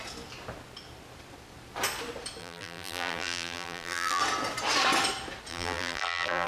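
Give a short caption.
Irregular metallic clinks and scrapes of a wrench on an oil pan drain plug, as the plug is checked for tightness.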